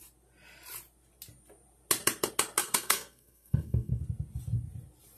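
A metal spoon scraping the seeds and stringy pulp out of a halved acorn squash: a quick run of about nine sharp scraping strokes about two seconds in, then a second and a half of low dull bumping.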